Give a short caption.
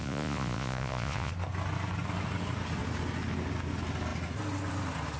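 V8 engine of an LS-swapped Chevrolet C10 race truck, running loud.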